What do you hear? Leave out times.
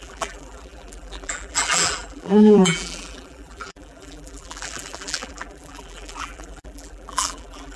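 Close-up eating of a lettuce sandwich: bites and chewing with scattered small crunches.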